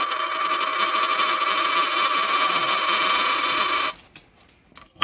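A Canadian nickel spinning down on a wooden tabletop: a fast, steady whirring rattle that stops abruptly about three and a half seconds in as the coin settles flat. A single sharp click near the end.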